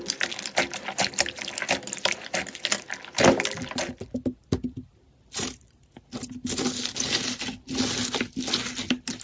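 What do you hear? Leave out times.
Hands squishing, poking and stretching slime, some of it packed with foam beads. The result is a dense, continuous run of crackling and popping clicks.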